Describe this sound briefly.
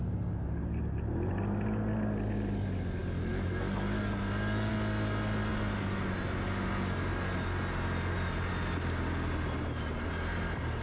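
ATV engine running under way.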